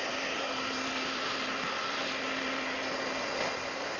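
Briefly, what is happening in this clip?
Hand-held hot-air blower running steadily, warming the clear PVC film so it can be shaped around a table corner.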